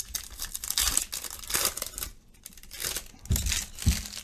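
Foil wrapper of a Panini Select football card pack being torn open and crinkled, a dense crackle for the first couple of seconds that then thins out. Two soft thumps follow in the second half.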